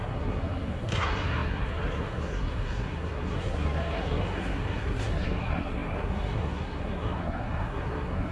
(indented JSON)
{
  "title": "berlin, friedrichstr., kontorenhaus - entry hall",
  "date": "2010-12-23 12:30:00",
  "description": "echoes and ambient in the huge entrance hall of Kontorenhaus. the building hosts agencies, small businesses, a restaurant and a hotel.",
  "latitude": "52.51",
  "longitude": "13.39",
  "altitude": "45",
  "timezone": "Europe/Berlin"
}